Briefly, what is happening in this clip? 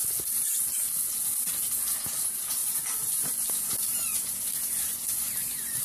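Small dogs' claws clicking and scuffling on a tiled floor: faint scattered ticks over a steady hiss.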